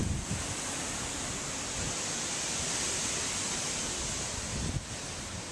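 Hurricane wind and heavy rain: a loud, steady rushing hiss, with gusts buffeting the microphone as low rumbles just after the start and again about four and a half seconds in.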